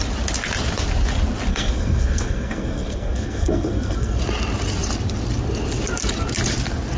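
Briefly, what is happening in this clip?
Sweet pepper stems snapping as ripe red peppers are picked by hand.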